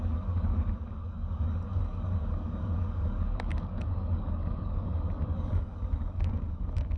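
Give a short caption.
Steady wind rushing over the microphone of a camera riding along with a racing bicycle at speed, with scattered sharp clicks.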